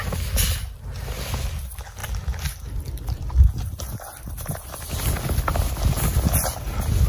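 A dog playing in snow: a short growl right at the start, then scattered soft steps and scuffles in the snow over a low rumble.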